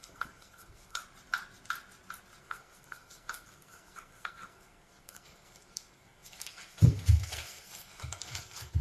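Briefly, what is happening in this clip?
Gloved hands handling a steel clamping block, giving faint small clicks and squeaks.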